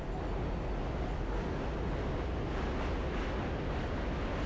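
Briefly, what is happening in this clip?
Steady city street noise from traffic on a busy road, an even rumble with no distinct events.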